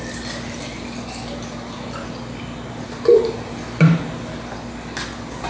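Plastic squeeze bottle being refilled with cake syrup from a bottle: quiet handling, with a couple of short sounds about three and four seconds in, over a steady low hum.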